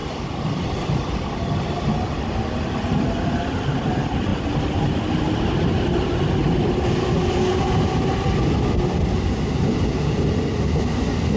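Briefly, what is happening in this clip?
Freight train running on the rails: a steady, loud rumble of wheels and cars.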